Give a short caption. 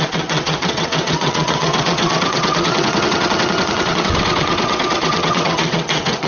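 CNY E900 portable embroidery machine stitching a design, its needle bar hammering out a fast, even run of stitches. This is a test run after a mainboard replacement.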